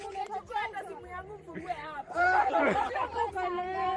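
Several people talking over one another in casual chatter, with a laugh near the end.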